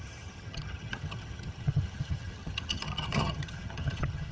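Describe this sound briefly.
Sculling boat under way: irregular knocks and clicks of the oars working in their gates and of the boat's fittings, over water noise.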